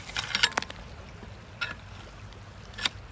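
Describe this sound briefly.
Footsteps crunching and clattering on loose creek-bed gravel and cobbles.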